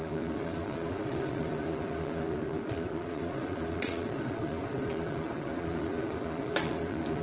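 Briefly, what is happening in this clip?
Metal ladle knocking and scraping against a steel wok during stir-frying.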